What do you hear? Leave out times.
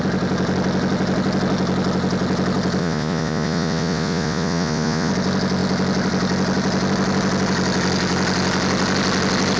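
1982 Honda flat-four motorcycle engine idling steadily, its even note holding without revs or change.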